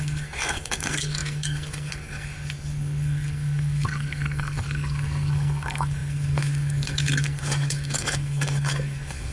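A few sharp clinks and taps of small hard objects, over a steady low hum that stops shortly before the end.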